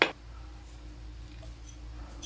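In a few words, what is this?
pouring seeds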